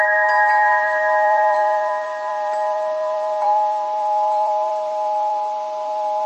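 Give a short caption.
Layered chime tones ringing in a steady drone.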